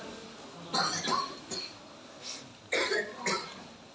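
A person coughing and clearing their throat: a few short coughs about a second in, then two more sharp ones near the three-second mark.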